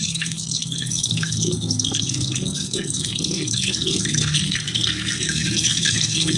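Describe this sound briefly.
Water pouring steadily and splashing into a partly filled concrete fish pond as it is refilled.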